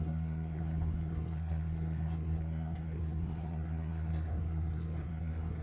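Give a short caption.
Steady low engine hum with a constant, unchanging pitch, and a few faint clicks over it.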